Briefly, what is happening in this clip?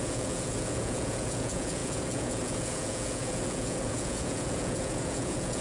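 John Deere 4400 combine running steadily while cutting soybeans, its engine and threshing and header drives making one constant hum with a steady whine over it.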